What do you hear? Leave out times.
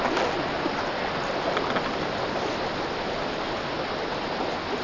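Steady rush of a fast river current.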